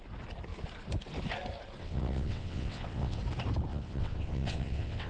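Wind buffeting the microphone as a mountain bike rolls fast down a dirt forest trail, a steady low rumble, with scattered sharp clicks and rattles from the bike jolting over rough ground.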